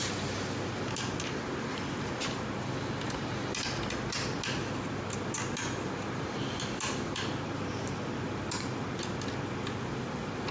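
Scattered light clicks and taps of metal parts as the laser head of a portable fiber laser marking machine is fitted to its column and screwed in place by hand, over a steady low hum.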